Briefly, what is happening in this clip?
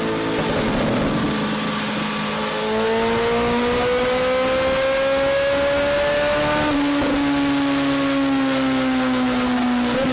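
A 1,250 cc motorcycle engine running under load on a dynamometer for a final check of fuel delivery.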